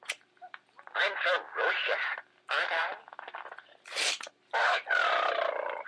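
Mattel Larry the Lion Jabber Jaws talking puppet's pull-string voice record playing the lion's recorded phrases in short separate bursts, with a longer held phrase near the end.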